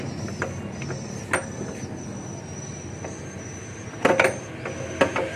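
Scattered metal clicks and knocks as a steering shaft's cross joint is worked up and out of the engine bay, the dry, sticking shaft still catching a little; a short cluster of louder knocks comes about four seconds in.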